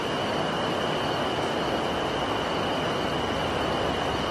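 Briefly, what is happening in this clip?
Night insects calling in one steady, unbroken high drone, with a fainter pulsing call higher above it, over the even rush of a distant river.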